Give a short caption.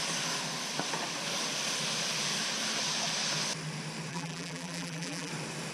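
Steady sizzling of fish and vegetables frying in oil in two pans on a propane camp stove, with the burners hissing underneath.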